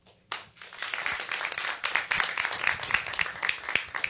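A studio audience applauding, the clapping starting about half a second in.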